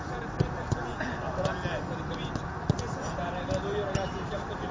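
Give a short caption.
Footballs being kicked back and forth in a close passing drill: irregular, sharp thuds of boots striking the ball.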